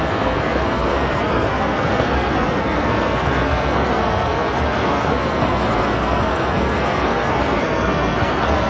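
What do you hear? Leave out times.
Mountain stream rushing over rocks: a steady, unbroken rush of water.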